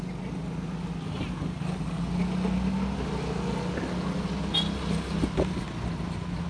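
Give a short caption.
A vehicle engine running steadily at low speed, its low hum rising and falling a little as it creeps along a narrow lane.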